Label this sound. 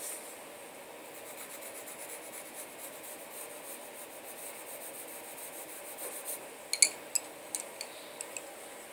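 pencil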